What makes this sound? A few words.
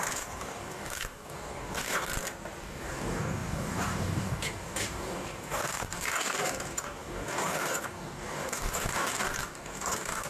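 coconut machine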